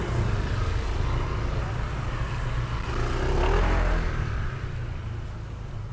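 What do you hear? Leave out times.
Street traffic, motorbikes and cars driving past, over a steady low rumble.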